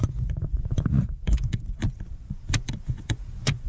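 Sharp metallic clicks and taps from a steel ratchet extension knocking against the car battery's terminals and the detached negative cable clamp as it bridges the cable to the positive terminal. A steady low rumble runs underneath.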